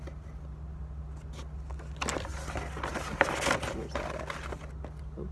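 Paper and packaging rustling and crinkling as fishing-lure packs are handled and searched through, busiest in the middle with a sharp click partway through.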